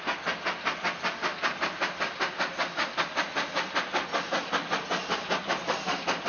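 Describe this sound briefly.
South African Railways Class GMAM Garratt steam locomotive working hard. Its exhaust beats come in a rapid, even chuffing with a steady hiss, growing louder as the train approaches.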